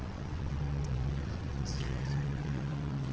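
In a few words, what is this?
traffic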